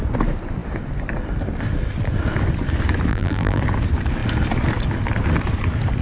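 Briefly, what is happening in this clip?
Mountain bike rolling over a dirt and gravel trail: tyre rumble on the ground with frequent small clicks and rattles from the bike and loose stones, and wind noise on the microphone.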